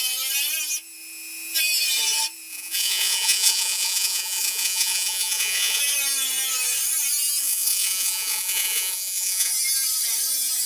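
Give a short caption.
Handheld high-speed rotary tool grinding the edge of an aluminium air-cleaner pan: a steady motor whine with a hiss from the bit on the metal, the pitch sagging at times under load. It is lifted off briefly several times.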